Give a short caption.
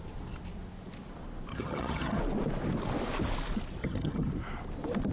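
Knocks and clunks on the hull of a plastic Hobie Revolution pedal kayak as gear is handled aboard on the water.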